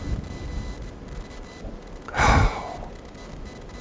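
A man's audible breath, one short sigh-like exhale about two and a half seconds in, against a quiet room.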